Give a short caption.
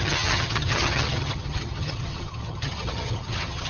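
Brown packing paper rustling and crinkling as it is handled, spread and tucked around a garden bed, with a low steady rumble underneath.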